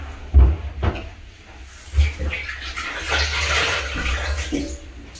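Wet cloth wiping a glass shower screen, rubbing over the damp glass to clear off vinegar that was left to soak on limescale. Two short knocks come about half a second in, and the rubbing grows louder from about one and a half seconds in before easing off near the end.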